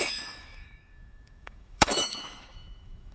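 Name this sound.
pistol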